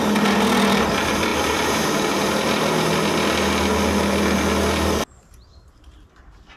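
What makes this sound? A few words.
drill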